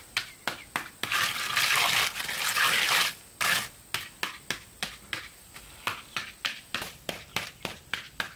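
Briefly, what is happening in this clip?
Wet concrete being smoothed by hand.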